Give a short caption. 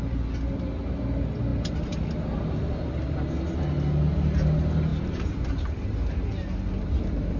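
Low rumble of a coach's engine and the road, heard from inside the passenger cabin, with indistinct chatter from the passengers.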